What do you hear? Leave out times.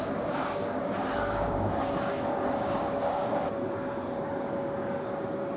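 Vacuum cleaner running with a steady whine, its hose nozzle worked through a husky's thick fur.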